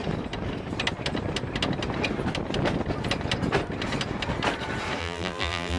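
Narrow-gauge train hauled by a Px48 steam locomotive running along the track, heard from an open passenger carriage: a steady rumble with the carriages' wheels clicking and rattling irregularly over the rails.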